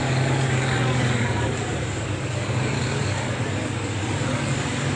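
Water bubbling in a plastic bucket around a submerged electric water heater, over a steady low hum.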